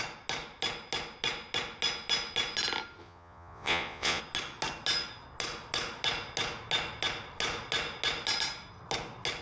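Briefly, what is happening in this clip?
Hand hammer forging iron on a steel anvil.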